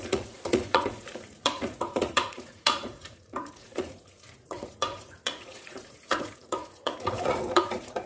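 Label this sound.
stirring pot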